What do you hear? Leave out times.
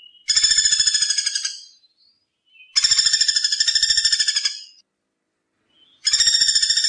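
Common flameback woodpecker (pelatuk bawang) giving its rapid, trilling rattle call.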